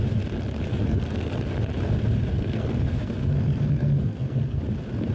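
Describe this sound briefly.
Inside a moving car on a rain-soaked road: a steady low engine and road drone, with an even hiss of water over it.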